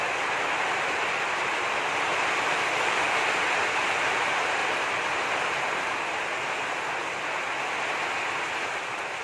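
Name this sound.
noise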